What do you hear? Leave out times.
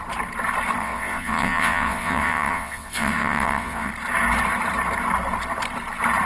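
Water splashing and lapping against the hull of a wooden stand-up paddleboard as it glides over the sea, heard up close from the board's deck, in irregular swells.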